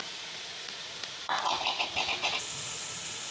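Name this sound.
frying vegetables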